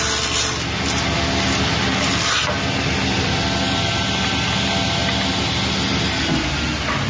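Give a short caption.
Table saw running while its blade trims the edge of a round MDF tabletop that is being turned on a pivot jig.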